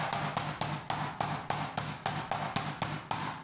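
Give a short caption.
Meat mallet pounding a chicken breast under plastic wrap on a cutting board.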